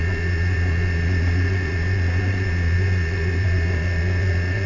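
Steady low electrical hum with a few faint, steady higher tones above it, and no other sound.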